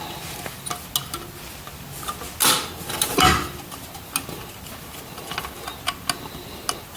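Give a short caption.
Light metallic clicks and ticks as a wire snap ring is worked into its groove in a 4L60E transmission case's servo bore. A quick run of small ringing clinks comes first.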